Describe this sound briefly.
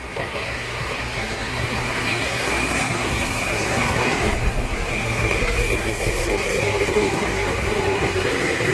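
Seibu 2000-series electric train arriving and slowing: wheels rumbling on the rails, growing louder as it comes close, with two whines that fall steadily in pitch as it brakes.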